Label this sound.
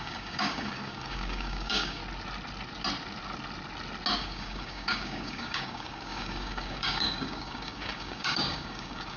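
stirring pot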